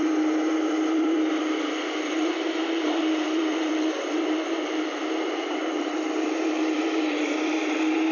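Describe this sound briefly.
JCB crawler excavator's diesel engine and hydraulics running steadily as it digs and loads soil, a thin, steady hum that shifts a little in pitch now and then.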